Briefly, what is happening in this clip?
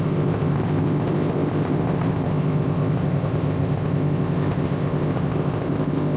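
Helicopter in flight heard from inside the cabin: a loud, steady drone of engine and rotor with a strong low hum and no change in pitch.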